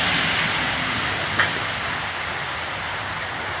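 The big flywheel of an antique hand-cranked post drill spinning freely: a faint, steady whir that slowly fades as the wheel coasts down, with one small click about one and a half seconds in.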